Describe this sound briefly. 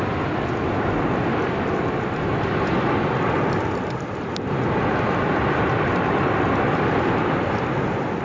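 Volcanic eruption roaring continuously, the steady jet-like roar of lava fountaining from the vent, swelling and easing in loudness.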